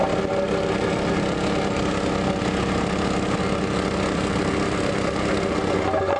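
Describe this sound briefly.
Gas-engined vibratory plate compactor running steadily as it compacts a fresh hot asphalt patch: a steady engine drone over a fast vibrating rattle.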